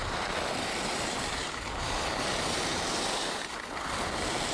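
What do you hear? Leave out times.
Skis scraping and carving over packed snow at speed, with wind buffeting the microphone in a heavy low rumble.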